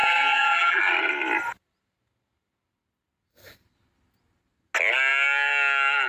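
Young calf mooing: two long calls, the first ending almost two seconds in and the second starting about five seconds in, each held for around two seconds with the pitch dipping at the end.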